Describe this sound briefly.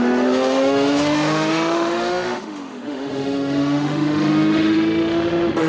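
Porsche 935 K3 race cars' twin-turbo flat-six engines under hard acceleration, the note rising through each gear and breaking at the shifts.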